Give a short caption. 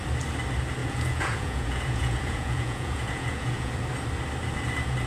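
A steady low rumble runs under the light scraping and sizzle of a wooden spatula stir-frying chicken and carrots in a wok.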